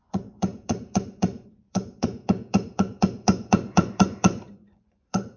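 Small hammer striking a steel pin punch in quick, ringing metal taps, about four a second: a short run, a brief pause, a longer run, then two more taps near the end. The punch is driving a Woodruff key out of the keyway of an engine shaft.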